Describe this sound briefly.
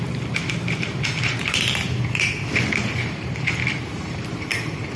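Kittens crunching dry cat kibble: irregular sharp crunches and clicks over a low steady hum.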